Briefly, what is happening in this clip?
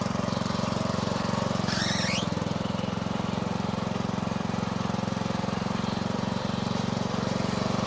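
Murray 12 hp riding lawn mower with a 38-inch cutting deck, its engine running steadily while mowing grass.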